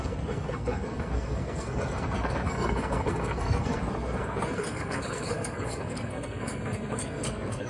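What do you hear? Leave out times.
Tracked excavators with their diesel engines running steadily as they drive past one after another.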